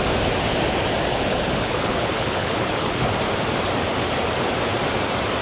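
Water rushing over a spillway, a steady, even rush with no breaks.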